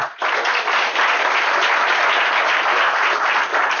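Audience applauding: dense, steady clapping that starts abruptly right at the beginning.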